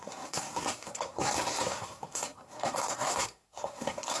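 Brown kraft-paper wrapping and the plastic film inside it crinkling and rustling as a parcel is pulled open by hand, in irregular bursts with a brief pause a little before three and a half seconds in.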